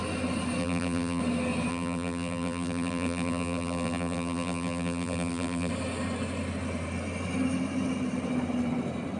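Hyundai 215L crawler excavator's diesel engine running steadily under load while the machine digs and swings, with a constant hum of several steady tones.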